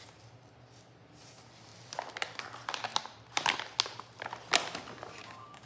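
Large plastic fabric-softener refill pouches crinkling and knocking together as they are picked up and set down. The sharp rustles and clicks start about one and a half seconds in.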